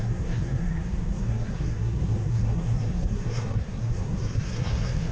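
A boat engine running steadily with a low hum, and a few faint clicks over it.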